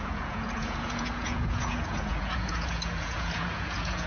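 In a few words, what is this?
dog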